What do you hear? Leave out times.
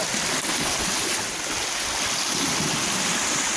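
Sea surge washing over and around a rock ledge.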